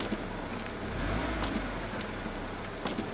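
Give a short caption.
Rain falling.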